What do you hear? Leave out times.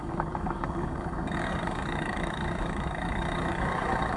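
Steady low rumble of a bicycle rolling over paving, picked up by a bike-mounted camera's microphone.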